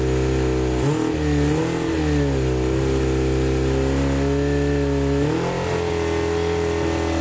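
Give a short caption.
Four-cylinder motorcycle engine with a bank of four carburetors running.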